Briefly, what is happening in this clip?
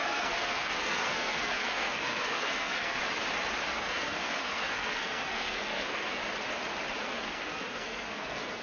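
Crowd applauding.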